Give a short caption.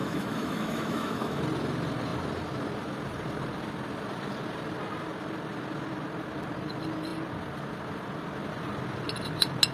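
Light metallic clinks from a motorcycle drum-brake backing plate and its brake cam being handled and turned.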